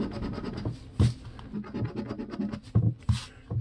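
Scratch-off lottery ticket coating being scraped off with the edge of a hand-held disc: a quick run of short, repeated scraping strokes that thins out near the end.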